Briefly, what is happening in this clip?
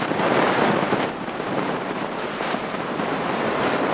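Steady rushing cabin noise of a Grumman single-engine light airplane in level flight: engine and airflow blended into an even hiss, with no distinct engine tone.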